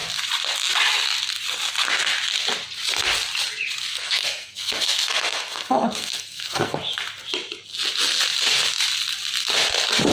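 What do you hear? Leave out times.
Thin plastic packaging crinkled and crushed by hand as it is unwrapped, an irregular run of crackling rustles.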